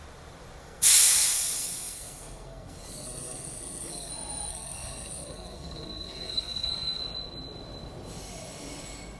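Broad Street Line subway train running with a steady low rumble. A sudden loud hiss comes about a second in and fades over a second or so, then the wheels give a thin, high-pitched squeal for several seconds.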